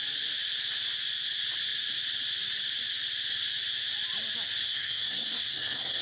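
Steady, high-pitched chorus of insects chirring in the surrounding forest, with faint rising and falling pitched calls or voices joining in the last few seconds.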